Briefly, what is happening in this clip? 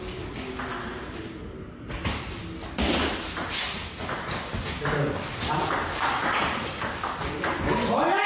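Celluloid-type table tennis ball struck by paddles and bouncing on the table during a doubles rally: a run of sharp clicks.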